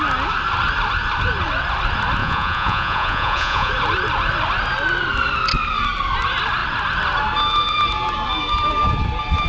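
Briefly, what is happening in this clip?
Emergency-vehicle sirens wailing, several overlapping and rising and falling in pitch.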